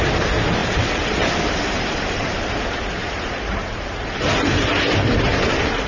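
Steady rushing noise of churning sea water and wind buffeting the phone's microphone, with a low rumble, easing off and then swelling louder about four and a half seconds in.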